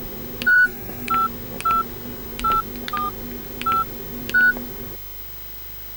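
Mobile phone keypad beeping as a number is dialled: eight short beeps of one pitch, irregularly spaced, each with a faint click, stopping about four and a half seconds in.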